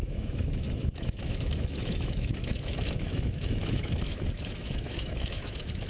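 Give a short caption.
Mountain bike riding fast down a dirt trail: steady wind rumble on a helmet-mounted camera's microphone over the tyres rolling on dirt and the bike rattling, with a few sharp knocks.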